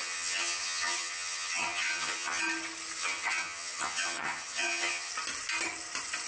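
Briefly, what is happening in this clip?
Onions, green chillies and whole spices sizzling in oil in a metal pressure cooker, a steady hiss.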